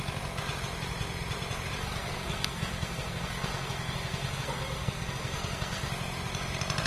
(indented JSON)
{
  "title": "Lithuania, Utena, somebody cut trees",
  "date": "2011-09-22 17:15:00",
  "description": "biking through the forest Ive spied two men cutting trees",
  "latitude": "55.52",
  "longitude": "25.60",
  "altitude": "117",
  "timezone": "Europe/Vilnius"
}